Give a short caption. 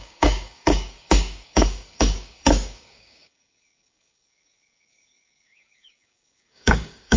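A hand-held chopping blade striking a green wooden pole.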